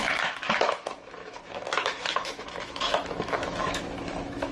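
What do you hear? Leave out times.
Cardboard box and clear plastic blister packaging of a toy being handled and picked at by a capuchin monkey trying to open it: irregular crinkling, crackling and tapping.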